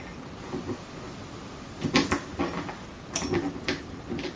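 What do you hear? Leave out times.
Handling noise from mounting a plastic sE reflection filter and its clamp hardware on a mic stand: scattered light clicks, knocks and rattles.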